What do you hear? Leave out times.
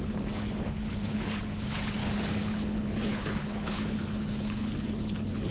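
Boat engine idling with a steady hum, under gusty wind buffeting the microphone.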